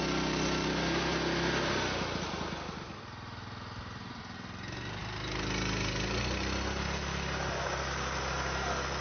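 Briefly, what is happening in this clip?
Vallee Big Red bandsaw sawmill's engine running steadily with the band blade cutting through an eastern white cedar log.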